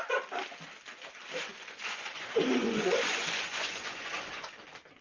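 A plastic cereal bag crinkling and tearing as two people wrench it open until it bursts and cereal pieces scatter, with yelling and laughter over it.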